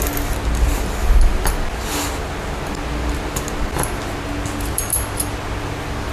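Brass roller buckles on leather straps clinking against each other as the pieces are handled and set down, a few light metallic clicks over soft handling rustle, the brightest clinks about four and a half seconds in.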